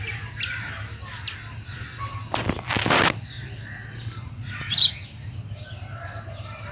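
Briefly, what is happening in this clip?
Small birds chirping in short, scattered calls.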